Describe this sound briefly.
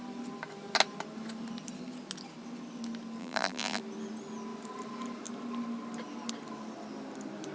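Scattered light clicks and taps from handling a plastic lamp holder and a small wooden board, with a screwdriver working at the holder's screws, over a faint steady hum.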